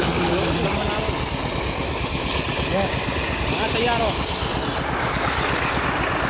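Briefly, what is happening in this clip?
8 HP diesel pump-set engine running steadily in the distance, an even low pulsing under a haze of noise, while it pumps water into the field.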